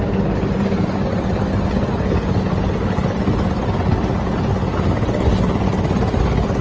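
Steady low engine hum from the boat, with a constant hiss of wind and rain over the water.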